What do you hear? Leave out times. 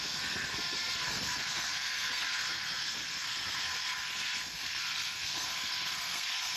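Airbus A320 jet engines at taxi power as the airliner rolls past, a steady low hum over a broad roar.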